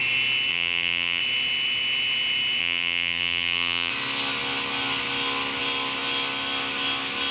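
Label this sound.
table saw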